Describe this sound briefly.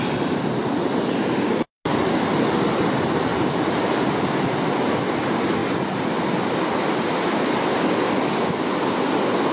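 Ocean surf breaking and washing in whitewater, a steady rushing noise.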